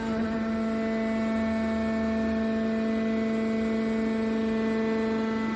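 Hydraulic power unit of an aluminium can baler, its electric motor and pump running with a steady, even hum.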